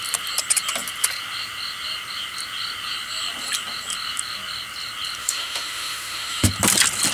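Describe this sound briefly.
Night-time chorus of frogs and insects.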